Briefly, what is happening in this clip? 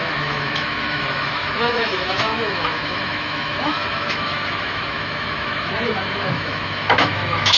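Electric projector lift running as it raises the projector platform, with a steady hum.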